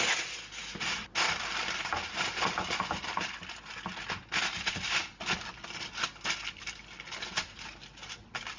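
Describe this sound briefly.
Hands-on kitchen prep sounds: a paper towel rustling over raw shrimp.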